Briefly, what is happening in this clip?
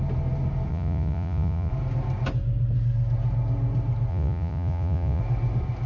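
Fishing boat's engine running steadily: a loud low drone with a fast, even pulse, shifting slightly in pitch and level now and then.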